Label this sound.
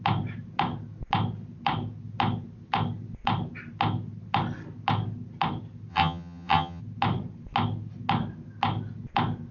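metronome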